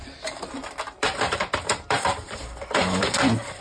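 Hard plastic parts of an RC tank turret clicking and knocking together as the cut turret floor is pushed down into place. The clicks come in three quick runs about a second apart.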